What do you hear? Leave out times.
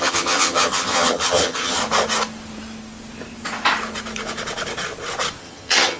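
Soft pastel and conté being stroked and rubbed across the paper of a drawing.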